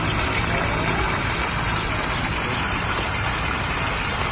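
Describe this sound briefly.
Garden fountain jet splashing steadily into an ornamental pool, an even rain-like patter of falling water.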